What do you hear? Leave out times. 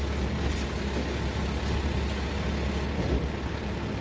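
Mack LEU garbage truck with a Heil Multitask side-loader body running at the curb, its diesel engine drone steady, with a few sharp clanks as a recycling cart is tipped into the hopper.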